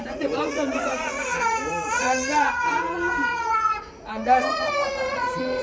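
A small child crying in long, high wails, breaking off briefly about three and a half seconds in.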